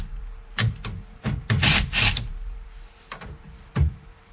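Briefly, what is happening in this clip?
Driver with a 1/4-inch bit working on the mounting screws of a factory speaker in a truck's rear door: about a dozen short, irregular scraping and rubbing sounds of tool and speaker against the door's inner panel.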